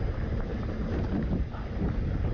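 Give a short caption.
Wind buffeting the microphone of a camera riding along on a mountain bike, over a continuous rumble with many short knocks and rattles from the bike running over rough singletrack.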